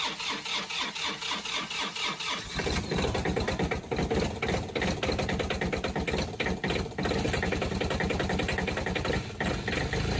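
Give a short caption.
John Deere 3025D compact tractor's three-cylinder diesel cold-started at about 16°F.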